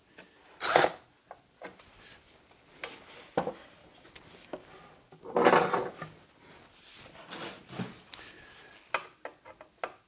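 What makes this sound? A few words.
tool handling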